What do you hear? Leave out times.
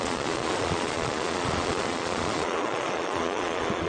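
Whitewater mountain stream rushing over boulders and fallen logs: a steady, even rush of cascading water.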